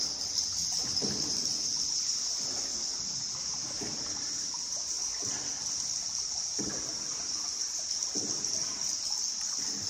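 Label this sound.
paddle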